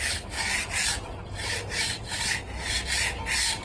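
3/8-inch copper refrigerant tubing being drawn back and forth through a handheld tube straightener, a rasping rub with each stroke, about three a second, as the coiled copper is straightened for the line set.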